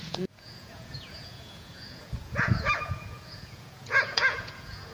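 A dog barking in two short bouts of a few barks each, the first about two and a half seconds in and the second about four seconds in.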